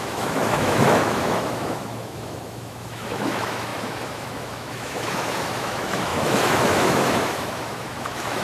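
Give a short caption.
Sea waves breaking and washing up a beach.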